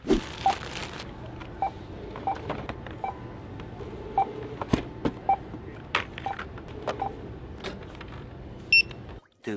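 Self-checkout barcode scanner beeping as items are scanned, short beeps about once a second, with a higher-pitched beep near the end. A sharp knock sounds about halfway through.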